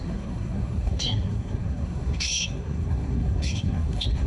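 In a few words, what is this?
canary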